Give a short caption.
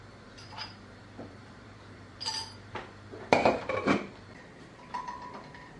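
Enamel pot lids and a metal spoon clanking and clinking against enamel pots, in scattered knocks with a few short rings.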